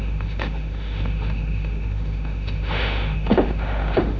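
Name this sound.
horse hooves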